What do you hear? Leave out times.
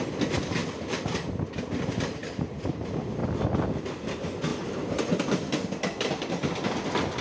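Express passenger train coaches running close alongside at speed: a steady rumble with wheels clattering over rail joints in many quick clicks.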